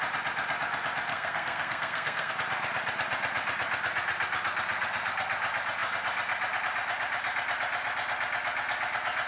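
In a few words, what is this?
motorcycle engine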